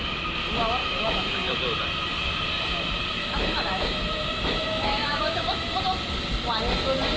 Xinying Station, 台南市新營區 - At the station platform
At the station platform, Station broadcasting, The train leaves the station
31 January 2017, 15:58